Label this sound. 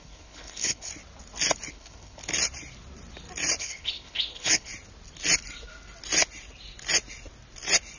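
knife chopping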